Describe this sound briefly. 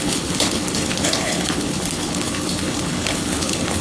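Oatmeal pancakes frying in oil in a cast-iron skillet, sizzling steadily with scattered small pops and crackles.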